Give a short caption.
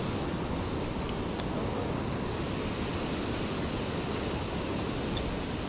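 Steady rush of the Feather River's current pouring over a concrete weir and running past the bank.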